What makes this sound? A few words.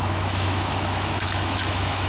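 cordless screwdriver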